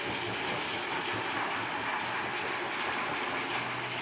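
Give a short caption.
Stone-crushing plant running: crushers and belt conveyors clattering and grinding as rock is broken down into sand, a loud continuous din.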